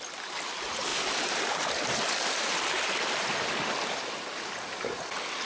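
Sea waves washing, a noisy surge that swells about a second in, is loudest around two seconds, then slowly eases off.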